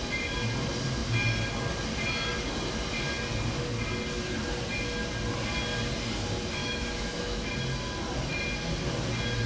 Prichard Barn, S Campbell St, Abilene, KS, USA - From Inside the Barn
From the second story of the 1915 Prichard Barn, located on the grounds of the Dickinson County Heritage Center, a number of sounds are heard. Just to the south, the Abilene & Smoky Valley Railroads steam engine (Santa Fe 4-6-2- Pacific #3415) passes by. To the northwest, the Centers 1901 C.W. Parker carousel operates, as a visitor rings the bell near the schoolhouse (northeast). Further to the south, amplified sounds from the Trails, Rails & Tales festival can be heard, followed by footsteps on the wood floor. Stereo mics (Audiotalaia-Primo ECM 172), recorded via Olympus LS-10.